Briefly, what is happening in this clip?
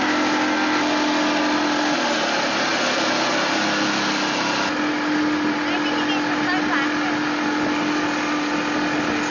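Mercury outboard motor running at speed, a steady droning hum under a loud rush of wind and water. The engine's pitch jumps abruptly a few times.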